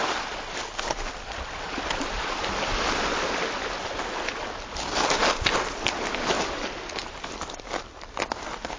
Ajia Rumeli, Crete, shore of the Libyan Sea - walking on pebbels
stepping on pebbles on the shore, nice rattle
Platanias, Greece, 29 September 2012